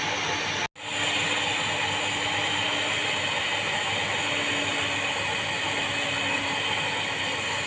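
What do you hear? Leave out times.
Electric mixer running steadily, its beaters creaming butter and sugar until fluffy.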